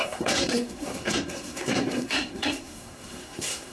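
Ceramic washbasin knocking and clattering against its metal wall bracket as it is pushed onto the mounting: about seven sharp knocks in the first three seconds, some with a short ring. The basin is not seating on the bracket.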